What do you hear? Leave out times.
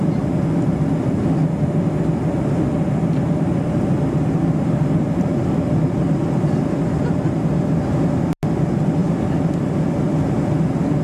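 Steady cabin noise of a Boeing 747-400 in flight: the drone of its GE turbofan engines and the rush of air past the fuselage, a constant low hum with no change in pitch.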